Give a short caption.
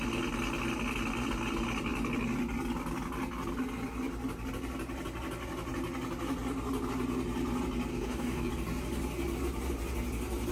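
Cammed GMC Sierra pickup's engine idling steadily.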